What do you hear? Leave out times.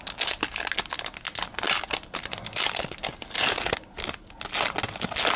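Foil wrapper of a Donruss Optic baseball card pack being torn open and crinkled by hand, an irregular run of crackles and rips.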